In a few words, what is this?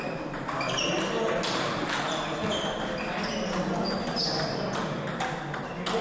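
table tennis ball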